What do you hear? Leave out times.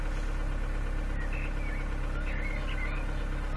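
Opel/Vauxhall Astra H car engine idling steadily, heard from inside the cabin.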